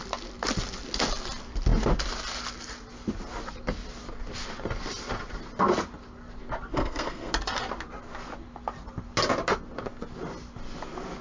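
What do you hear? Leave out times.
Plastic wrapping being torn and crinkled off a trading-card box, with scattered sharp knocks and clicks as the box and its blue tin are handled on the table.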